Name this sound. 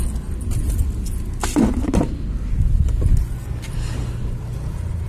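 handling noise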